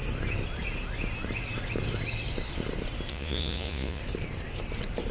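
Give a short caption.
Outdoor rural ambience.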